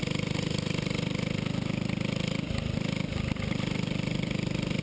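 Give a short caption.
Racing kart's engine running hard and steady at high revs, heard on board, with a few brief dips where the throttle eases.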